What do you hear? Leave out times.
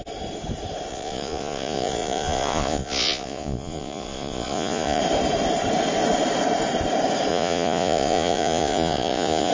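Breaded trout fillet frying in butter in a cast-iron skillet on a camp stove.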